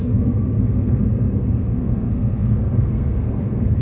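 Steady low rumble of a moving road vehicle: engine and tyre noise running evenly, with no change in pitch or level.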